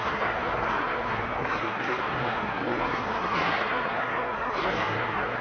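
Steady din of an ice hockey game in an arena, a mix of spectators and rink noise, with a few faint knocks.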